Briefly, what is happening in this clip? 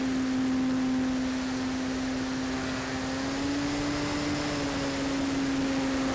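Radio-controlled model airplane's motor and propeller heard from a camera mounted on the plane in flight: a loud, steady drone that steps up and down in pitch several times as the throttle changes.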